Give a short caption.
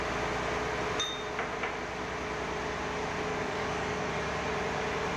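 Loud, steady drone of a ship's engine-room machinery.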